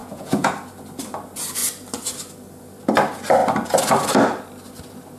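Light wooden knocks and taps, then a longer stretch of scraping and rubbing about three seconds in, as a foam-and-plywood tail-support piece is pushed into a snug slot in a plywood fuselage frame.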